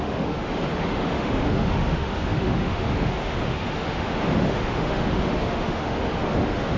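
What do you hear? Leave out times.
Small waves breaking and washing up a sandy beach in a steady hiss and rumble, with wind buffeting the microphone.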